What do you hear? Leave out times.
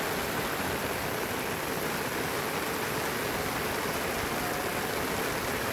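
Heavy rain falling steadily, mixed with strong wind that rumbles irregularly at the low end.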